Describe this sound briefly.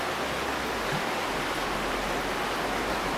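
Steady rushing noise outdoors.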